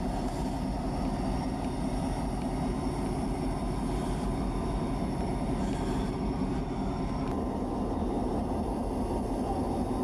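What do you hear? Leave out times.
Diesel locomotive engine idling with a steady low rumble and a constant hum.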